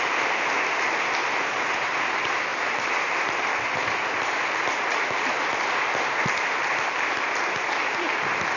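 A congregation applauding, dense steady clapping.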